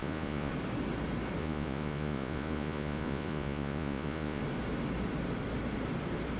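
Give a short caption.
Steady running noise of a standing LIRR M3 electric multiple-unit train, a constant hum and rush with faint high whines coming and going over it.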